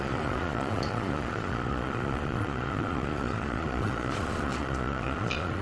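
A steady low hum with a soft hiss, and a couple of faint light ticks about half a second in and near the end.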